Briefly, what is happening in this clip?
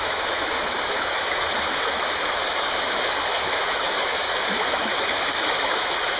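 River water rushing over a shallow rocky riffle: a steady wash of flowing water.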